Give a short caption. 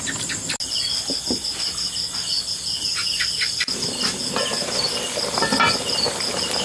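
Crickets chirping steadily in a fast pulsing trill in the background.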